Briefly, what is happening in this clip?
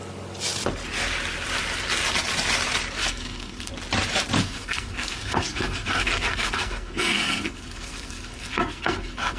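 Plastic gloves crinkling and a bamboo mat rustling as a gimbap roll is rolled and pressed tight for a long stretch.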